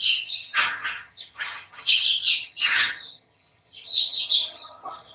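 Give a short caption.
Small birds chirping.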